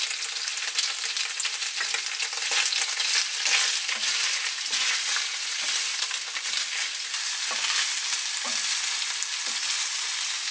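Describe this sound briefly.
Pork and onions in a spicy red pepper sauce sizzling in a frying pan as they are stir-fried, with utensils clicking and scraping against the pan.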